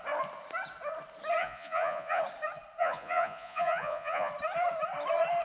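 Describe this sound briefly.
A pack of rabbit-hunting hounds baying, with many short, overlapping calls in a steady run.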